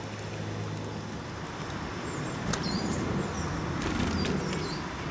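Small songbirds at a seed feeder giving short, high chirps several times from about halfway in, over steady outdoor hiss, with a click and a brief rustle partway through.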